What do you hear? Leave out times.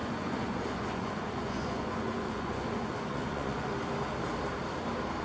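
Diesel engine of a 2004 MAN Lion's Coach R07 coach idling, a steady, even drone with a constant hum, running smoothly after a recent start.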